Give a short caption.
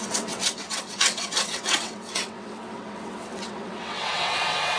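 Rapid back-and-forth strokes of a hand tool rasping across a thin wooden clock-case panel.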